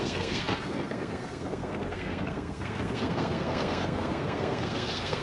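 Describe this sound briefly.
Steady wind rush on the microphone of a camera moving fast down a ski slope, mixed with the hiss of sliding over packed snow.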